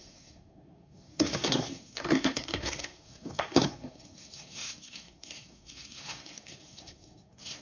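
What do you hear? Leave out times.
Plastic packaging crinkling and tearing in irregular bursts, with scattered sharp clicks, over a faint steady hum.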